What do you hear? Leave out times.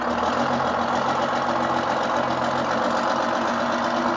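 The turbocharged Detroit Diesel 6-71, an inline-six two-stroke diesel, in a 1963 GMC Crackerbox cabover, idling steadily.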